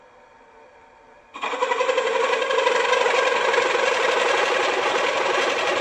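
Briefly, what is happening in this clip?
Large twist drill, driven by the machine's spindle, drilling out a hole in a metal casting.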